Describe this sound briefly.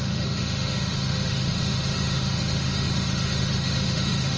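Diesel freight locomotive horn sounding blasts for a grade crossing.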